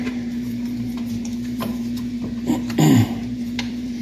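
Light clicks and taps of hands handling wiring and the plastic mainboard cover of an Ender 3 Pro 3D printer, over a steady hum. A brief louder sound falling in pitch comes about two and a half seconds in.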